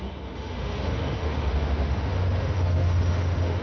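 A low, steady rumble that swells a little after the first second, with a faint even hiss over it.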